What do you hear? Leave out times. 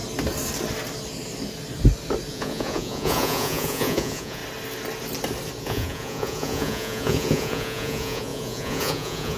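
Vacuum cleaner running steadily with a hiss of suction and a constant hum, sucking crumbs and debris off carpet through its metal wand, with scattered clicks and rattles.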